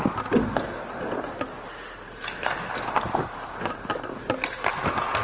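Ice hockey play at the net: skates scraping on the ice, sticks clacking and the puck knocking off the goalie's pads in a run of sharp hits during two quick saves. A steady buzzer starts right at the end: the game-ending horn.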